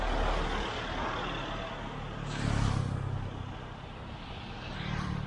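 Road traffic: motor vehicles passing close, with a brief hiss and a heavier rumble about two and a half seconds in.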